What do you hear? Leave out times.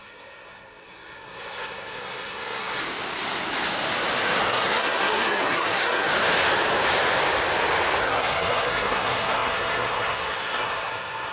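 Boeing 767-300ER jet engines on a landing rollout.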